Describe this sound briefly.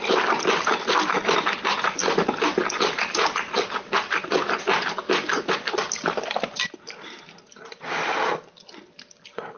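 A man gulping water from a glass several times.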